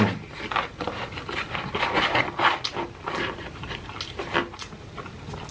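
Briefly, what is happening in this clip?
Close-miked chewing of cheese pizza: wet smacking, lip and tongue clicks and swallowing.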